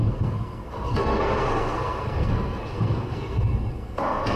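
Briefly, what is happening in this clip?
Racquetball rally: the ball is struck by racquets and rebounds off the court walls, about four sharp smacks that echo in the enclosed court.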